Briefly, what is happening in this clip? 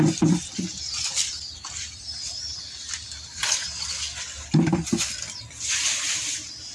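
Lemons being picked and dropped into a plastic bucket.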